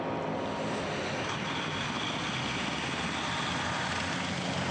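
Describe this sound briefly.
Engine of a tracked amphibious military vehicle running under load as it drives through water and up out onto a ramp, with water rushing.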